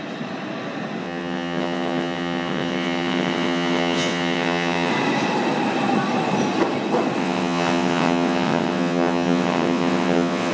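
New York City subway 4 train pulling into the station, its wheel and motor rumble growing steadily louder as the cars roll past along the platform. A thin high squeal and a few clacks over the rail joints come through the noise.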